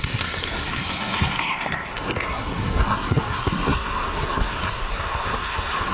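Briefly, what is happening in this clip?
Stiff-bristled broom scrubbing the wet, soapy concrete wall of a water tank in rapid repeated strokes.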